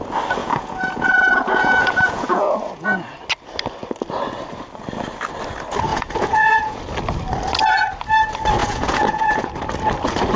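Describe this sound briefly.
Mountain bike riding down a snowy trail: tyres running through snow and the bike rattling over bumps, with the brakes squealing in several short bursts at one steady high pitch.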